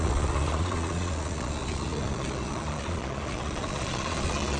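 A vehicle engine running steadily: a low hum that eases off after about a second and a half, over a steady background noise.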